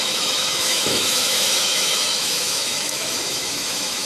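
A steady hiss, with a soft knock about a second in.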